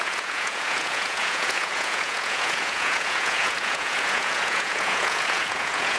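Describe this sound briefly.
Audience applauding, a steady even clapping that holds at one level.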